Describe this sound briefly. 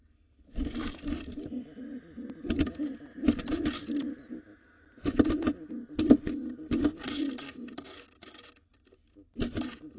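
Birds scuffling, flapping and knocking inside a wooden nest box as a rock pigeon confronts a barn owl.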